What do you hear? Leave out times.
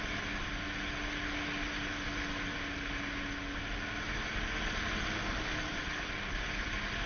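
Snowmobile engine running steadily at trail speed under the rider, with a wide rush of wind and track noise; the engine note drifts up and down a little with the throttle.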